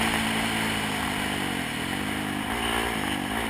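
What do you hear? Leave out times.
ATV engine revving hard and easing off again and again under the rider's throttle, its pitch climbing and dropping.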